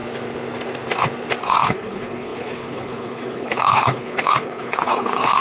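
Cut pieces of fabric rustling as they are handled and folded, in several short bursts, over a steady background hum.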